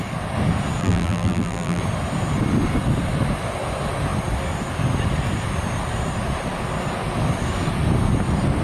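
Low, uneven rumble of outdoor city background noise, swelling and easing without any distinct event.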